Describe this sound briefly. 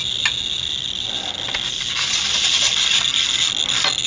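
Radiacode 103G radiation detector's clicker sounding as a steady high-pitched buzz, the counts coming so fast they run together. That count rate is the sign of a strong radiation field, about 65,000 counts per minute, with the detector held against a nuclear jet engine's reactor core. A few sharp clicks break through it.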